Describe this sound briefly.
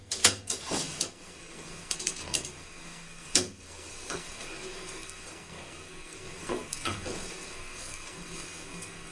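Hands and a screwdriver working on a well pump pressure switch as its wires are taken off.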